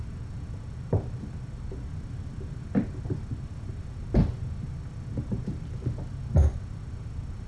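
Kittens romping on the floor: about five short, dull thumps and knocks over a steady low hum, the loudest about six and a half seconds in.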